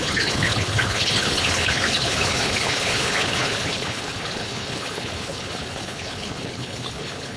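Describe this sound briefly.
A whole turkey frying in a pot of hot oil.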